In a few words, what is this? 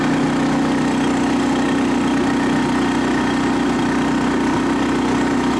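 engine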